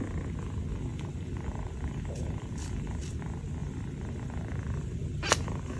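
Ginger kitten purring faintly, a low steady rumble, with one short click about five seconds in.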